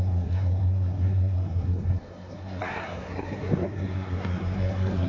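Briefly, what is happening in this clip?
Chevrolet Caprice's 305 (5.0 L) V8 idling steadily through its dual exhaust.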